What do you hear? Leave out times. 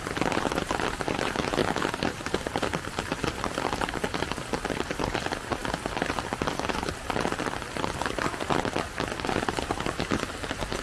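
Steady rain falling, with many small drops striking surfaces close by.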